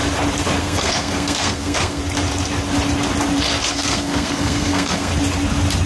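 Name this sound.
fish landing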